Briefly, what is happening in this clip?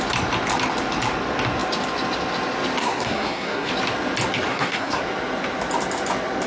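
Keys of a backlit gaming keyboard clicking in quick, uneven bursts as they are pressed during play.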